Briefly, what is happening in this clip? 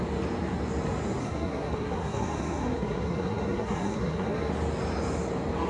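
Kintetsu electric train standing at the platform with a steady rumble and hum.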